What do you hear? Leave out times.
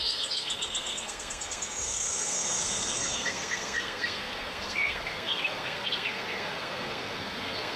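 Forest ambience: birds chirping and calling over a steady rushing hiss.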